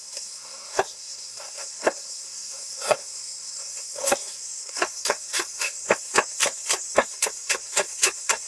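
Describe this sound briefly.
Large knife slicing lemongrass stalks on a wooden board.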